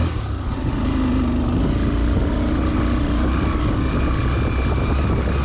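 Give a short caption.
Motorcycle engine running steadily as the bike is ridden.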